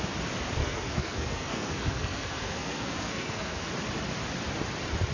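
Steady rushing roar of the Tahkadon waterfall, heard from above its cascade, with an uneven low rumble of wind on the microphone underneath.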